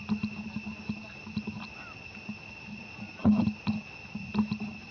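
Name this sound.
monkey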